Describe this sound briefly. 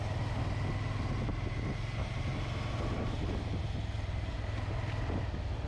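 Small motorcycles ridden at low speed, their motor note rising and falling with the throttle, over a steady wind rumble on the handlebar microphone.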